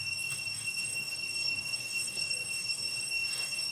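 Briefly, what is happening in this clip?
Cicadas droning: one steady, high-pitched whine with overtones, swelling a few times in brief rushes of noise.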